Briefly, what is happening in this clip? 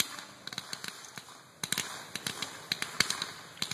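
Fireworks crackling: a dense, continuous run of rapid sharp pops from crackle-effect stars and comets.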